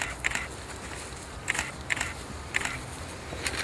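Footsteps on grass: about six soft, short steps at irregular intervals over a faint steady outdoor background.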